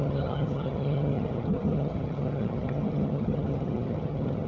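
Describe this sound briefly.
Electric suburban train heard from inside the carriage, a steady low rumble that gradually eases as the train slows into a station.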